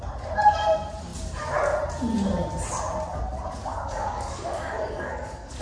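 A dog whining and yipping in short, high-pitched cries.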